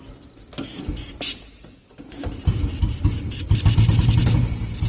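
Royal Enfield Bullet's single-cylinder four-stroke engine being started: a few clicks and knocks, then it catches about two and a half seconds in, runs and revs. The throttle slide in the freshly restored carburetor no longer sticks.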